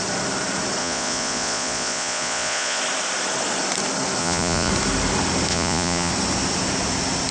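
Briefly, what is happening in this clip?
Road traffic: cars driving past one after another.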